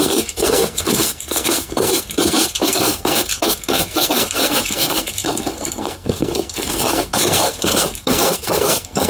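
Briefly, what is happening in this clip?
A leather shoe being polished by hand.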